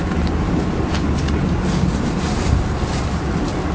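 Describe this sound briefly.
Steady low rumble of a diesel train's engine running, with a few faint light clicks over it.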